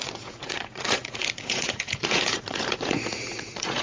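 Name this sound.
plastic packaging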